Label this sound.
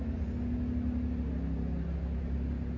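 vehicle engine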